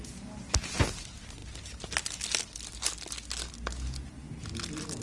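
Plastic postal mailer and its packing tape crinkling and crackling as hands pull and tear at the parcel wrapping, with two sharp knocks about half a second in.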